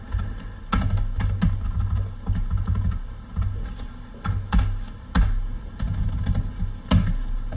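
Typing on a computer keyboard: irregular key clicks, with a few sharper, louder keystrokes about half a second in, around four and a half to five and a half seconds in, and again near the end.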